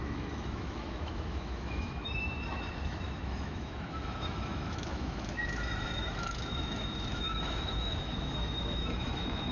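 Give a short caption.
Green Milan ATM Sirio tram (7000 series) running along the rails past a platform, with a steady low rumble. Its wheels squeal in short high-pitched tones on and off throughout.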